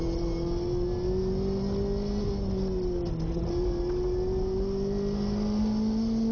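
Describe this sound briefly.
Modified Mazda MX-5 ND's 2.0-litre four-cylinder engine, with a custom 4-into-1 exhaust manifold and Cobalt muffler, being driven hard. The revs repeatedly climb and drop back at gear changes.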